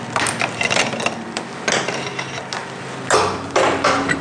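Light, irregular clicks and ticks of cables being handled and fed through a metal trolling-motor mounting bracket, with a louder knock and rustle a little over three seconds in.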